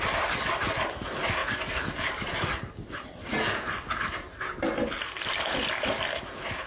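Wooden spoon stirring dry chickpea flour in a stainless steel bowl as water is trickled in: a faint, uneven scraping.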